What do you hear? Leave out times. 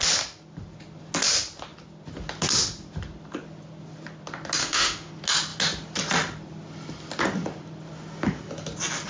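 Rubber-soled Cofra safety boots stomping on a hard plastic toy on a tiled floor: sharp plastic cracks and snaps.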